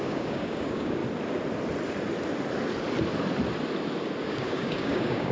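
River rapid: whitewater rushing and splashing around an inflatable pontoon raft as it runs through, with wind buffeting the microphone. A steady, loud rush of water.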